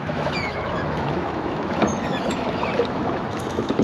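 Kayak moving on a flowing river: a steady rush of water against the hull, with a few light knocks, the sharpest near the end, and some faint high chirps in the first half.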